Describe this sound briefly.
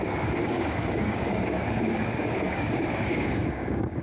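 Greater Anglia Class 745 electric multiple unit passing close by at speed.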